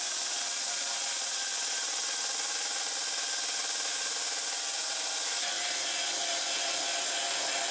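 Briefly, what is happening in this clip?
Small bench belt sander running steadily while a steel knife blank is ground against the abrasive belt to shape the bevel.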